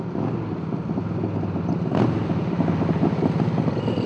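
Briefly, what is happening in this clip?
Custom chopper motorcycle engine on the road.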